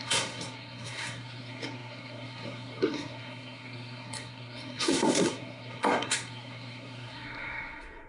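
Wooden knocks as a wooden divider board is handled and set into a deep wooden hive body: a couple of light taps, then a quick cluster of knocks about four and a half seconds in and a sharp single knock a second later. A low steady hum runs underneath and fades out near the end.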